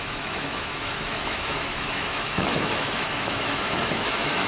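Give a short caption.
Colour koti ground fountain firework spraying a tall shower of sparks.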